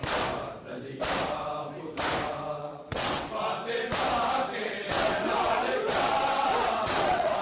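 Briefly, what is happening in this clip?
A crowd of men doing matam.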